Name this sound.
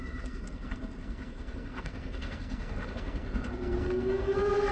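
steam locomotive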